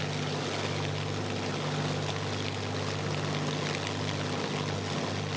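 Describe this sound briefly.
Rolls-Royce Merlin V12 aero engine running steadily on a ground test stand, a deep, even note with a fluttering pulse underneath.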